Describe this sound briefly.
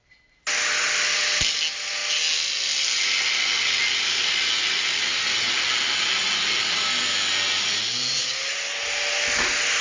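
Angle grinder with a cutoff disc cutting through aluminium channel.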